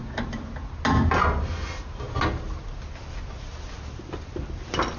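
Metal clinks and knocks of a breaker bar and hex socket being fitted onto a tight brake caliper bolt: a cluster of clanks about a second in, then single clicks, one around halfway and another near the end.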